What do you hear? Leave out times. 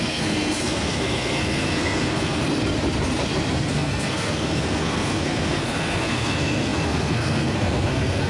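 Double-stack intermodal train's well cars rolling past at speed: a loud, steady rumble of steel wheels on the rails, with faint high wheel squeals now and then.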